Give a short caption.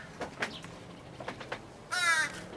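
A crow cawing loudly.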